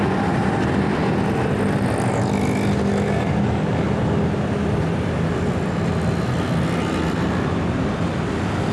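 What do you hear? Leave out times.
Busy city road traffic: motorcycles, auto-rickshaws and cars running and passing steadily.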